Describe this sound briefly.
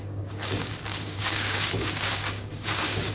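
Plastic cling film crinkling and rustling as it is peeled off a rolled sponge cake, over a low steady hum.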